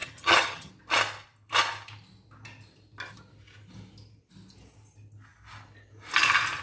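Crispy batter-coated fried peanuts clattering as they are poured from a steel plate into a ceramic serving dish, in several short rattling bursts with the longest and loudest near the end. The dry, hard rattle shows the coating is fried crisp.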